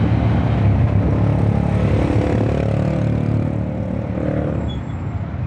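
Steady low rumble of a moving vehicle heard from inside its cabin: engine and road noise.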